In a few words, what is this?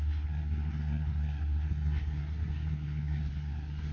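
road traffic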